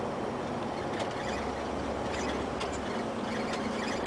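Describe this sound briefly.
Inside the cab of a Mercedes-Benz Actros 1848 truck on the move: the V6 diesel engine and road noise run steadily.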